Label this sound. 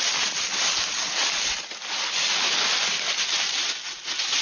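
footsteps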